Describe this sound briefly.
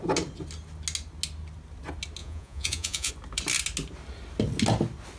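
Ratcheting crimping pliers clicking as they close on an insulated flat push-on terminal on a wire.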